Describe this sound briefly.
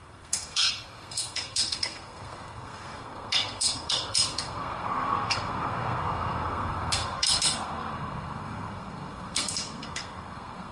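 Metal hand tools clicking and clinking on the exhaust header nuts of a Honda CBR250R MC19 as they are tightened, in irregular clusters of sharp clicks.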